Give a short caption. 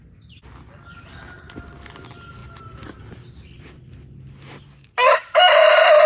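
Rooster crowing.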